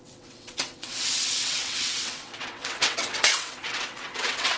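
A large sheet of paper pulled off a roll and handled: a long sliding rustle about a second in, then irregular crinkling and crackling as the sheet is moved about.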